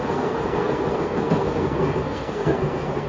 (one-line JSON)
{"title": "Poznan, PST line - line 12", "date": "2014-06-19 15:53:00", "description": "riding downtown on a renovated tram. although the shell has been modernized the frame is a few dozen years old and still makes rattling and rumbling sounds while riding. especially at gaining speed and breaking. pneumatic doors also make interesting creaking sound.", "latitude": "52.43", "longitude": "16.92", "altitude": "88", "timezone": "Europe/Warsaw"}